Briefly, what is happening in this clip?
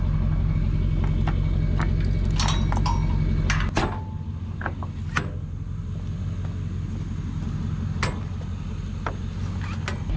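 Engine running steadily, with a series of sharp clicks and knocks during a boat launch from a trailer.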